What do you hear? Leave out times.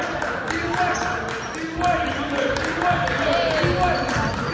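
A basketball dribbled on a hardwood gym floor during play, with sneakers squeaking and spectators talking in the echoing gym.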